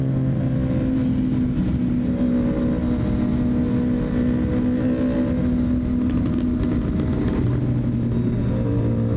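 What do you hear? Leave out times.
Yamaha MT-09's three-cylinder engine through a Yoshimura R55 slip-on exhaust, under way.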